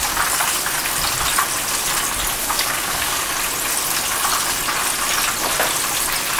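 A pork chop frying in hot oil in a pan, a faint steady sizzle with light scattered crackles.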